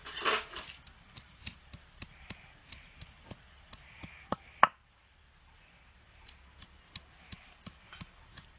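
Ginger and garlic being ground on a shil-nora, a stone slab worked with a stone roller: stone knocking on stone about three times a second as the roller is rocked, with a brief pause about four and a half seconds in.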